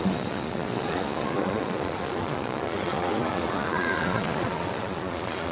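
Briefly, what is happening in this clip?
Steady wash of noise with distant, indistinct voices in an echoing indoor ice rink.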